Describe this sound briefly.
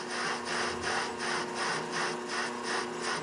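Metal lathe facing a gray cast iron backing plate.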